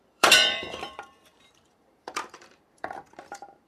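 A steel hammer-poll axe (Estwing Fireside Friend) strikes a log down onto a cast-iron Kindling Cracker splitting wedge once, about half a second in, with a metallic ring that dies away over about a second as the log splits through. Two clusters of lighter clinks and knocks follow, near the middle and near the end.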